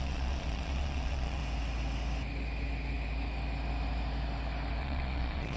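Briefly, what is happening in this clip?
Fire trucks' diesel engines idling steadily.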